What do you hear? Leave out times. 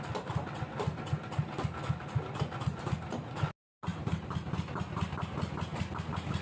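Log band saw mill running, with a fast, even pulsing from its drive, as the blade cuts through a large teak log.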